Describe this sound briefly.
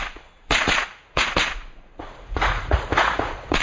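A Colt 9mm carbine firing dozens of shots in quick strings with short pauses between them.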